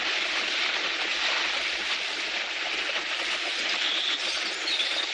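Steady, noisy splashing of horses charging through a shallow river.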